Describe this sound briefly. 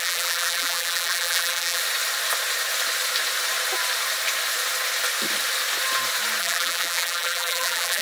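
Pork curry frying in a pan.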